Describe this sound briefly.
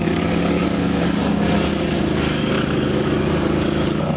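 Can-Am Renegade ATV engine running steadily under moderate throttle, heard close up from on board, its pitch rising and dipping a little as the rider eases on and off the gas.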